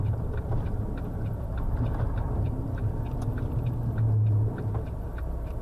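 Lorry engine running with a steady low rumble inside the cab, while the turn-signal indicator clicks evenly a few times a second, signalling a left turn.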